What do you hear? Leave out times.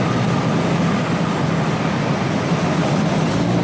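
Heavy rush-hour road traffic: a steady wash of engine and tyre noise from many vehicles, with a few faint short beeps now and then.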